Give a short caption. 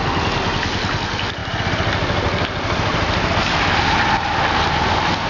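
Vehicles driving on a flooded street: engines running and tyres hissing through standing water.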